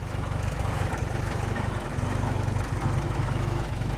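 A 1947 Minneapolis Moline R tractor's four-cylinder engine running steadily as the tractor is driven.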